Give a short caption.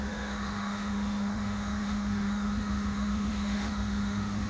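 Electric hair clippers running with a steady buzz while cutting hair.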